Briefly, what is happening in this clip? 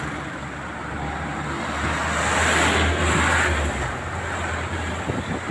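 Road traffic passing close by: a van, cars and motorcycles going past with steady tyre and engine noise.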